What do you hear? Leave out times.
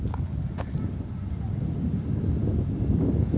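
Footsteps crunching on wood-chip mulch, a dense irregular low crunching.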